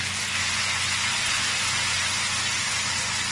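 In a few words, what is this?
pouring water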